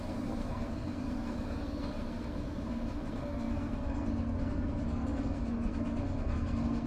2 electric trains waiting on the platform while their enginges running. (jaak sova)
Tallinn, Estonia, 20 April 2011, 13:41